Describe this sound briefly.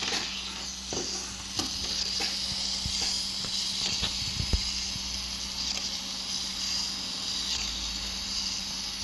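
Miniature DC gear motor whining as it drives a 3D-printed PLA slide gate through small plastic gears, with a few sharp clicks.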